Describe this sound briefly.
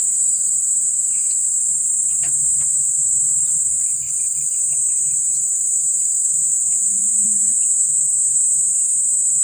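A steady, high-pitched chorus of insects, most likely crickets, keeps up without a break.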